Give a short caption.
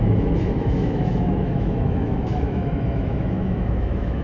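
Sotetsu 10000 series train's Mitsubishi IGBT-VVVF inverter whining in falling pitch as the train slows, over the rumble of wheels on the rails.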